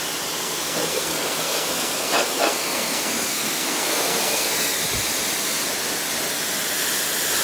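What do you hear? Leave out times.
Pressure washer spraying a high-pressure water jet onto a mud-caked skid-steer loader.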